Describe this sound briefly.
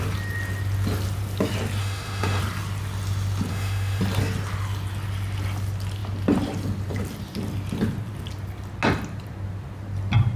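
Wooden spatula stirring mutton liver in thick masala in a frying pan, with a soft sizzle and scattered soft knocks against the pan.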